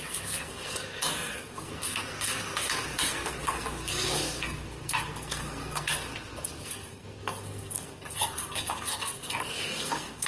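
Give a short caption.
A fork stirring a thick ketchup-and-spice marinade in a glass bowl: faint, quick, irregular scraping and clicking of metal against the glass.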